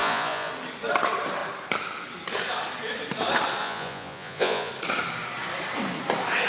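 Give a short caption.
Pickleball play: paddles striking the hard plastic ball in short sharp pops, many times over, with people talking throughout.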